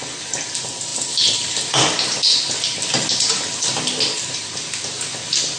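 Breaded beef cutlets deep-frying in hot oil, a steady bubbling hiss full of small crackles, with clicks of a perforated steel skimmer against the wok as the cutlets are turned, the sharpest about one and a half seconds in. The oil is foaming up around the egg coating.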